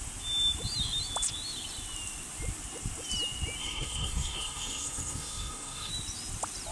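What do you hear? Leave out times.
Outdoor animal soundscape.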